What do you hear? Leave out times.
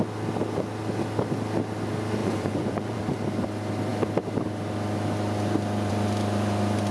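Stingray 185LS ski boat's engine running steadily at towing speed, heard from the stern.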